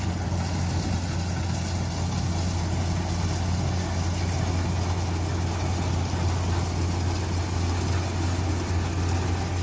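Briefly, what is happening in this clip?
Kubota DC-95 combine harvester's diesel engine running steadily under load as it harvests rice, with a deep, even hum.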